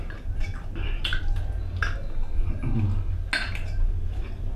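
Scattered clinks and scrapes against a metal bowl as food is eaten from it, over a steady low hum.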